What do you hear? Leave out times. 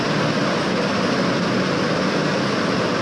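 A steady, even hiss of room noise that does not change.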